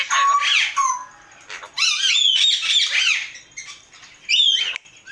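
Pet parakeets squawking in harsh, gliding calls. One bout comes at the start, a longer run about one and a half seconds in, and two short calls near the end.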